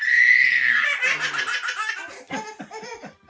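Baby laughing: a high, held squeal, then a run of quick belly-laugh pulses trailing off into shorter chuckles.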